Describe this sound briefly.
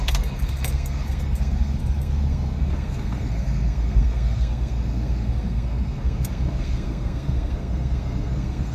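Car driving slowly, heard from inside the cabin: a low, steady rumble of engine and road.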